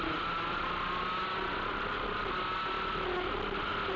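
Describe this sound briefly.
125cc two-stroke kart engine running hard on track, recorded onboard, its pitch rising and falling over and over as the kart accelerates down the straights and backs off for corners.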